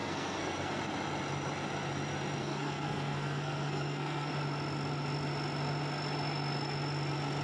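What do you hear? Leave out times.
Tracked rice combine harvester running steadily as it cuts lodged rice.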